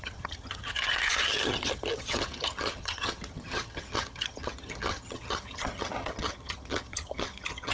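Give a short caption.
Close-miked eating of braised beef marrow bones.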